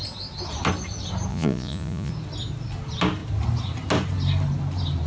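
Plastic bottles filled with glue being turned upside down and set down on a table: four sharp knocks of plastic on the tabletop over a low, steady background hum.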